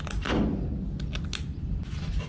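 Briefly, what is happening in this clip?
Barnacles being pried and scraped off a sea turtle's shell with a small tool: sharp cracks and snaps.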